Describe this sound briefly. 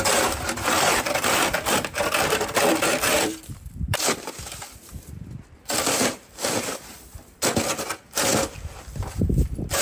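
Snow shovel scraping over snow-covered wooden deck boards in long pushes, broken by brief pauses.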